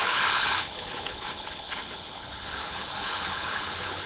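A paper tissue rubbing and dabbing against the wet edge of watercolour paper, blotting up excess water: a brief rustling hiss in the first second, then only faint room noise.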